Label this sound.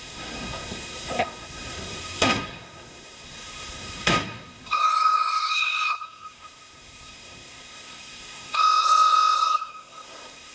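steam locomotive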